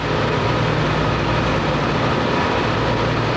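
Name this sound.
train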